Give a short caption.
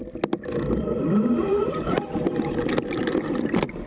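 Water rushing and sloshing, muffled through a waterproof camera housing as it goes over the side of a boat and under the surface, with many sharp knocks of the housing being handled.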